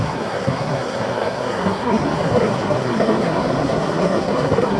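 Steady rushing of a shallow river flowing over rocks and stones.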